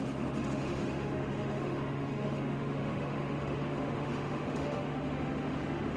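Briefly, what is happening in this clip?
Cummins ISM diesel engine of an MCI D4500CL coach, heard from inside the cabin as the coach pulls up to freeway speed, over steady road and tyre noise. The engine note changes in steps a few times as the Allison automatic transmission shifts.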